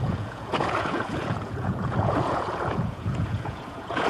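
Water sloshing and splashing at the sea surface beside a boat, mixed with wind on the microphone. It is a steady rushing noise, with louder surges about half a second in and near the end.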